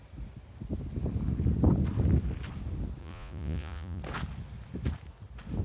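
Footsteps walking along a gravel trail, with rumbling from a hand-held phone and a brief sharp click about four seconds in.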